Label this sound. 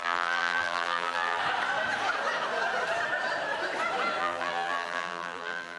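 audience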